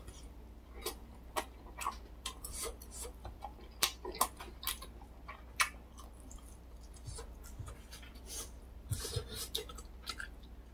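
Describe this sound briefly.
A person eating spicy noodle soup with chopsticks: small clicks of chopsticks and bowl, chewing, and short slurps of noodles.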